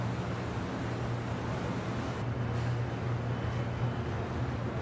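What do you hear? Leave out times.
Steady din of a truck assembly plant floor: machinery noise with a constant low hum and a faint high whine now and then.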